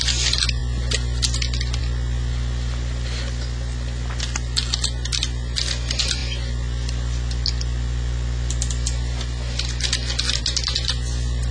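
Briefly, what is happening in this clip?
Computer keyboard typing in three short bursts of key clicks, the last the loudest, over a steady low hum.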